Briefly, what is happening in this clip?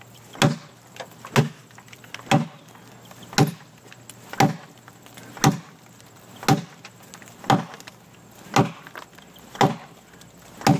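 Large camp knife with a 13-inch ATS-34 steel blade chopping into a piece of very hard, dense locust wood.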